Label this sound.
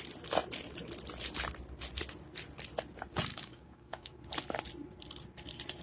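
plastic wrap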